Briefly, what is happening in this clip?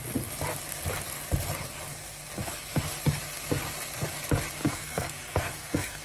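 Egg noodles and scrambled egg sizzling in a hot nonstick frying pan while a cooking spoon stirs and tosses them, with irregular clicks and scrapes of the spoon against the pan over a steady sizzle.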